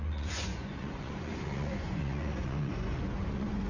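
Steady low rumble of background noise, with a brief hiss about half a second in.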